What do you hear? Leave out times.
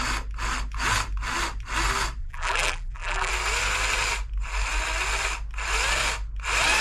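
Bosch GST 18V-LI cordless jigsaw motor, its housing opened up, run on its battery in repeated trigger pulls. Each pull whines up to speed and winds down.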